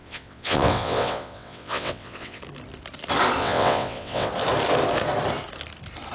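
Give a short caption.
Clear plastic wrapper of a processed cheese slice being torn and peeled off, crinkling.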